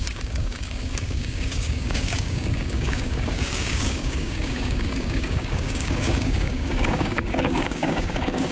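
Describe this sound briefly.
Giant Reign enduro mountain bike being ridden down a dirt trail: continuous wind rumble on the helmet camera's microphone with tyre noise and rattles over bumps.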